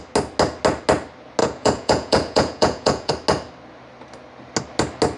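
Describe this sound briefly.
Small hammer tapping a part into the cast body of an Allis Chalmers D14's Marvel Schebler carburetor, seating the choke-shaft plug.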